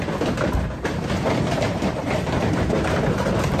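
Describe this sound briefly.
Hail pelting the patio's metal roof: a loud, dense, steady rattle of countless small impacts.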